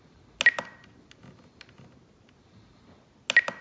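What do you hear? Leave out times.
Spektrum DX9 transmitter beeping as its roller is turned and pressed to set expo.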